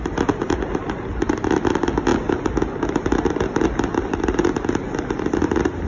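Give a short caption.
Aerial fireworks display going off.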